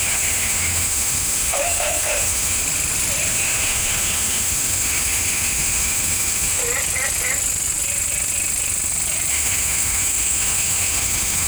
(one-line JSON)
{"title": "青蛙ㄚ婆ㄟ家, 桃米里, Puli Township - Insect sounds", "date": "2015-09-03 19:59:00", "description": "Insect sounds, Frog calls, Traffic Sound", "latitude": "23.94", "longitude": "120.94", "altitude": "463", "timezone": "Asia/Taipei"}